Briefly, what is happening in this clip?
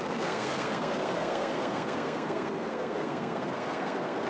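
Strong wind blowing across the microphone: a loud, steady rush of noise that does not let up.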